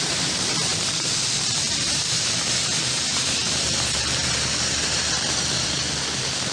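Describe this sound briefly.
Steady hiss of heavy rain and running floodwater, with a faint low hum underneath.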